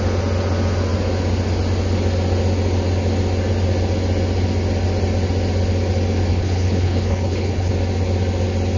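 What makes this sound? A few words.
diesel locomotive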